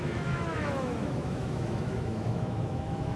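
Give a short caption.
A large group of motorcycles riding past, their engines running together in a continuous mass of engine noise.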